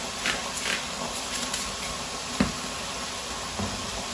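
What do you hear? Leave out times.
Chickpeas and garlic sizzling in olive oil in a frying pan, a steady hiss.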